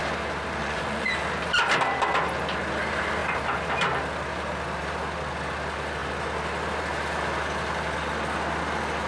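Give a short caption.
Vintage Weserhütte Pionier cable shovel at work.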